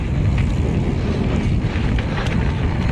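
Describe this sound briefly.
Wind buffeting an action-camera microphone over the rolling rumble of mountain bike tyres on gravel and packed dirt.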